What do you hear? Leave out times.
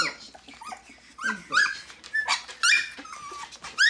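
Siberian husky puppies about two and a half weeks old whining and yelping in short, high-pitched cries that come in bunches.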